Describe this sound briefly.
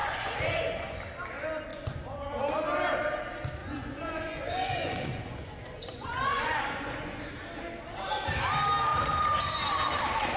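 Players' and spectators' voices calling out and echoing in a large gymnasium during a volleyball rally, with scattered sharp hits and bounces of the ball.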